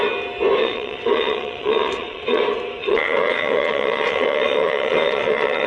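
Model locomotive's bell ringing in regular strokes, a bit under two a second. About two and a half seconds in, a steady, louder sound from the approaching train takes over.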